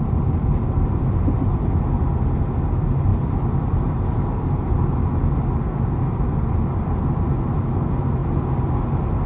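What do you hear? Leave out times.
Steady low road and engine rumble heard inside a car cabin while driving on a tarred road.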